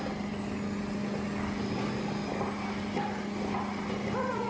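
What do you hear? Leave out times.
Steady motor hum with a constant low tone, unbroken throughout.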